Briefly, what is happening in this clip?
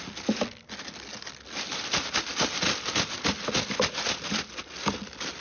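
Plastic bags crinkling and rustling as carrots are pulled from a carrot bag and laid in a feed trough, with a few short knocks along the way.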